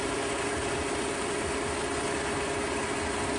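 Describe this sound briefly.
Small diesel farm tractor engine running steadily as the tractor pulls through paddy mud on steel cage wheels: an even, unchanging drone.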